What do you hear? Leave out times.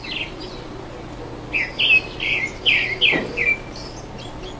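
A bird singing in repeated phrases of quick chirps, with quiet pauses between the phrases.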